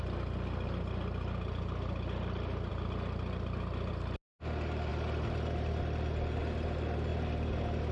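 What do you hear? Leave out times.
Propane-fuelled Minneapolis-Moline 302 tractor engine running steadily at road speed, heard from the seat.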